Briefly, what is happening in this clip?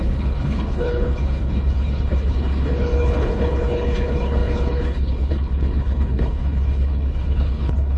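Skunk Train's horn sounding the grade-crossing signal: two long blasts, a short one and a final long one, over the steady low rumble of the train rolling on the rails.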